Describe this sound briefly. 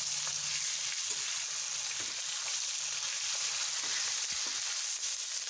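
Silver carp steaks frying in hot oil in a steel kadai: a steady, even sizzle, with a few light taps of the spatula against the pan now and then.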